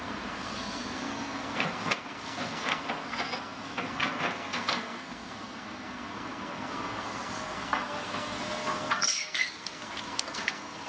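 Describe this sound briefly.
Tracked excavator working a pile of demolition rubble: timber and brick crunching and splintering under its bucket, with many sharp knocks and cracks over the steady running of its engine.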